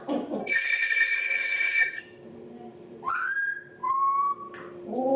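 African grey parrot whistling: one long steady whistle starting about half a second in, then two shorter whistles, the first rising, and a brief voice-like call near the end.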